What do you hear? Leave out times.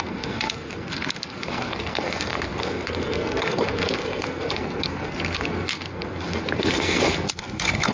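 Scattered sharp clicks and knocks with crunching of loose stones and gravel as fishing gear is handled on a rocky shore, including a plastic fish-lip grip being unclipped.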